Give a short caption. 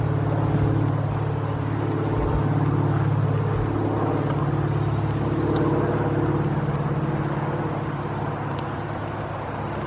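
Steady low hum of a running engine.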